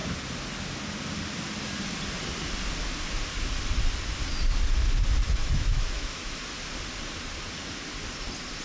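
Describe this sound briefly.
Steady, even outdoor hiss with no clear single source.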